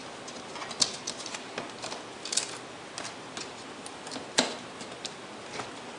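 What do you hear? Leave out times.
Irregular small clicks, taps and light clatter of a netbook's plastic case and metal hinge parts being handled with a screwdriver during disassembly.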